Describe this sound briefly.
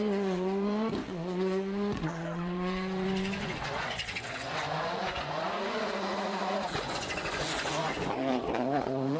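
Rally car engines at full throttle on gravel stages, one car after another. Each engine note climbs and drops repeatedly as the cars shift gears and pass by.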